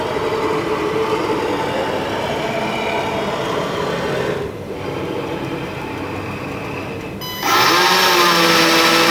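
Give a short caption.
Carvera benchtop CNC milling machine at work.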